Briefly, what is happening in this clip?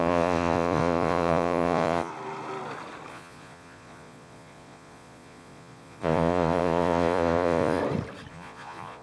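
Onboard sound of a model speedboat's Speed 700 brushed electric motor running hard with a steady whine that wavers a little in pitch, with water rushing against the hull.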